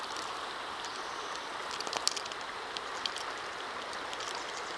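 Steady rushing of a shallow, rocky creek running nearby. Scattered small clicks and crunches sound over it, the sharpest a little over two seconds in.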